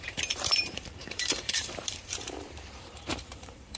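Scattered light metallic clinks and rattles of a ratchet strap's hook and ratchet being handled.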